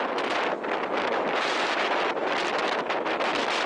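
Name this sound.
wind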